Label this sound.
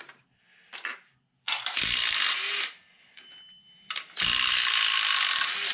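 cordless drill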